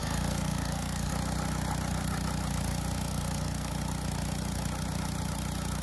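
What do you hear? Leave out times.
Mini bike's small engine idling with a fast, uneven throb.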